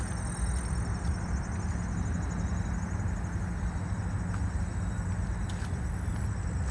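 Footsteps of a person walking along a trail, with insects chirping steadily in the background: a continuous high trill and a fast pulsing chirp.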